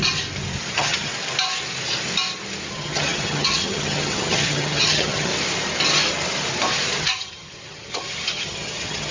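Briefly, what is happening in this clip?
Fried rice being stir-fried in a metal wok over a gas flame: the spatula scrapes and knocks against the pan again and again over a steady sizzle.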